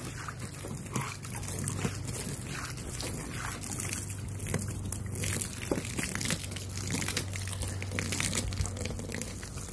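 Water from a garden hose jet splashing onto a wooden deck and against a dog biting at the stream, in many small irregular splashes over a steady rush.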